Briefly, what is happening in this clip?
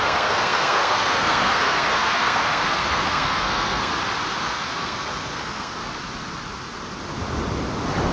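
Pacific Ocean surf breaking and washing up a gravel and pebble beach, swelling and fading in about four slow surges.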